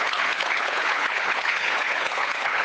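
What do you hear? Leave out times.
Audience applauding.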